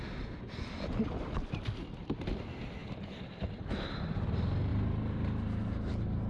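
Knocks and clatter, then from about four and a half seconds in the skiff's outboard motor runs steadily with a low, even drone.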